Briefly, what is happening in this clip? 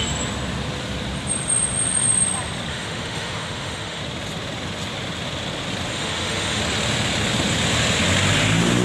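City street traffic, vehicles running past steadily.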